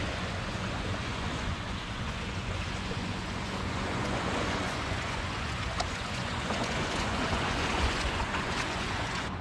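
Steady rushing noise of wind and shallow seawater as people wade in the shallows, with a couple of faint clicks in the second half.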